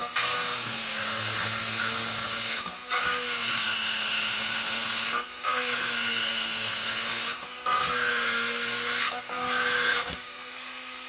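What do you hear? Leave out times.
Handheld rotary grinder with a small bit, running as a steady high whine while grinding inside a port of a two-stroke chainsaw cylinder.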